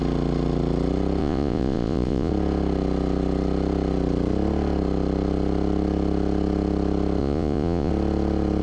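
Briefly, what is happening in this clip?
GenMax 4600i fuel-injected inverter generator engine running under a rising electrical load.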